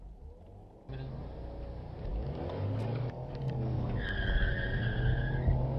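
Car engine at full throttle accelerating from a standstill, its pitch climbing, getting suddenly louder about a second in. A high, steady squeal joins for about a second and a half midway.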